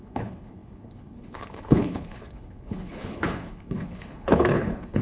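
Clear plastic bag crinkling and rustling in irregular bursts as it is handled, with a light knock or two of plastic toy parts.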